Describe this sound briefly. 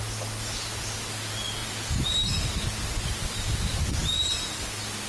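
Wind gusting against the microphone in low rumbles.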